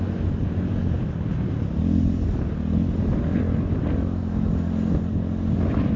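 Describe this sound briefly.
250 cc dirt bike engine running under load on a trail ride, its pitch rising and falling as the throttle opens and closes, with breaks between pulls.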